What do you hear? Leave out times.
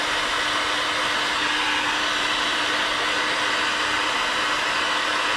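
Heat gun switched on after a few clicks of handling and running steadily, blowing hot air to shrink heat-shrink tubing over a wire of a soldered plug.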